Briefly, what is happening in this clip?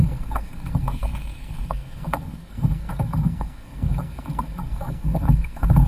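Water slapping and sloshing against a plastic kayak hull, heard as an uneven low rumble with scattered irregular knocks and clicks.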